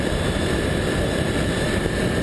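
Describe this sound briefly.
Honda VFR800's V4 engine running at road speed on a motorcycle, heard from a camera mounted low by the front wheel under heavy wind and road noise.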